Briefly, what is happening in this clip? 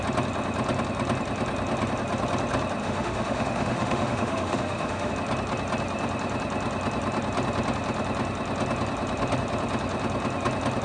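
Juki HZL-F600 domestic sewing machine free motion quilting, stitching steadily with a fast, even rhythm that runs without a pause.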